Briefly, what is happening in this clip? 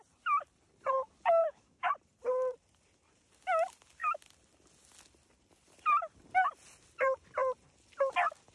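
Rabbit-hunting beagles giving tongue on a rabbit's trail: short, high yelping barks in irregular runs of several calls, with brief pauses between runs.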